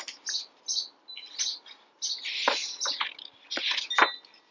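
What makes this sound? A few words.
birds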